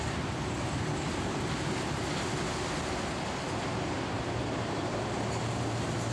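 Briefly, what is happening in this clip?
Freight train of enclosed autorack cars rolling past, with a steady, unbroken noise of steel wheels on the rails.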